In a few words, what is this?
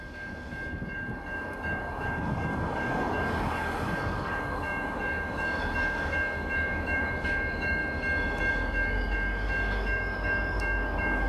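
level crossing bell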